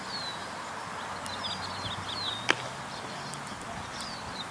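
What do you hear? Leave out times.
Small birds chirping on and off with short falling calls and trills.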